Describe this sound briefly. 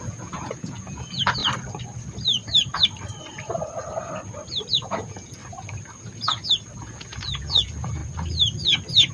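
A flock of bantam chickens clucking and giving many short, high chirps.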